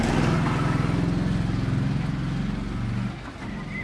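A small motorbike's engine running as it passes close by, its steady hum fading out a little after three seconds in.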